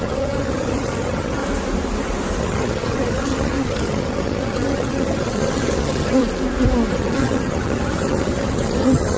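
Steady dense buzzing of a mass of honeybees from an open, queenless hive, with bees swarming over a lifted frame. A soft knock sounds near the end.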